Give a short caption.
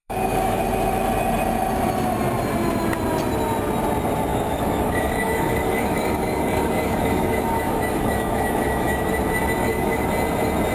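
Class 201 diesel-electric locomotive running with its EMD V12 two-stroke engine, a steady mechanical run with whining tones that sink in pitch and later rise again.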